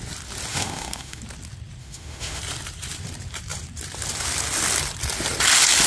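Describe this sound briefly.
Dry fallen leaves rustling and crackling as a gloved hand works through the leaf litter to pick chanterelle mushrooms.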